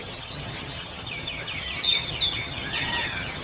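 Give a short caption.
Birds calling over a faint outdoor background.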